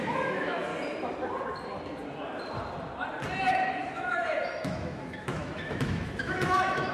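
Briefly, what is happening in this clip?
A basketball bouncing on a hardwood court amid crowd and player voices shouting and chattering, echoing through a large gym.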